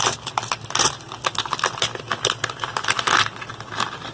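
Fruit Gushers foil snack pouch crinkling and tearing as it is pulled open by hand: a faint run of short crackles that thins out to scattered ticks about three and a half seconds in.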